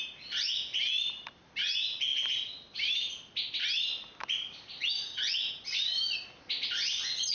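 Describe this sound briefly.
Caged European goldfinches of the large 'major' form singing and twittering: a continuous stream of quick, rising chirps and trills, overlapping with barely a pause.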